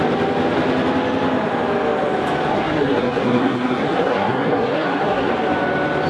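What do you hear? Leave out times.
Vintage Clyde-EMD diesel-electric locomotives working hard and crawling slowly uphill with a loaded grain train.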